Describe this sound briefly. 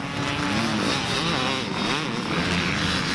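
Yamaha 250 dirt bike engine revving on a motocross track, its pitch repeatedly climbing and dropping off with the throttle.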